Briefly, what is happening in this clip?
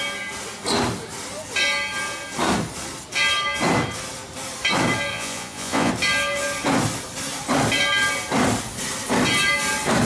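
Tweetsie Railroad's No. 12, a narrow-gauge Baldwin 4-6-0 steam locomotive, pulling away from a standing start.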